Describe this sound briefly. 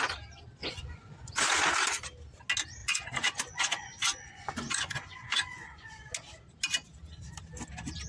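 Metal clicks, knocks and rattling as a clutch pressure plate is worked loose from the flywheel by hand.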